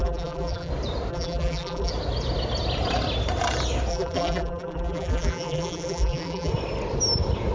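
Portable gas canister stove burner running with a steady rumbling hiss under a hot, smoking steel frying pan being seasoned with oil. Birds chirp in the background, with a run of short chirps early on and a few falling whistled notes later.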